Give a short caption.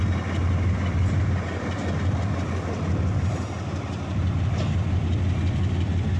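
Diesel locomotive engine running steadily as it moves a string of gondola cars slowly past, with the cars rolling on the rails.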